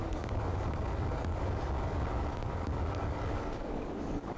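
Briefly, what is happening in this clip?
Yamaha MT-15 v2's 155 cc single-cylinder engine accelerating hard through the gears. The pitch climbs in each gear and drops at every upshift.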